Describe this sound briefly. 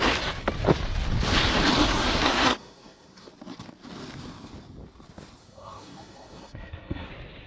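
Snowboard sliding over packed snow and a terrain-park tube feature, under loud wind rush on the microphone.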